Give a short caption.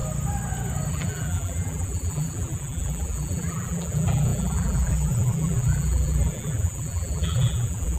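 Steady high-pitched drone of insects.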